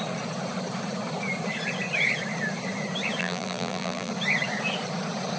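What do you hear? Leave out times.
Cockatiels chirping in short, scattered chirps and squeaks, over a steady low hum.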